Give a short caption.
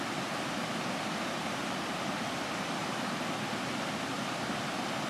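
Water from a stepped, tiered fountain cascading over its concentric ledges and splashing into the basin below: a loud, steady rush with no change.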